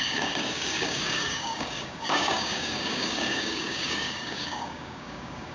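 Metal frying pan scraping and clattering over a hard vinyl floor as a ferret moves it, with one louder clank about two seconds in.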